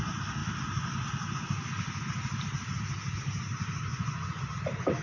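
An engine running steadily, a low pulsing rumble. A brief higher sound cuts in near the end.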